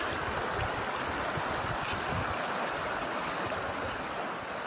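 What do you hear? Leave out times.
Steady rush of a river's flowing water, an even hiss with no break.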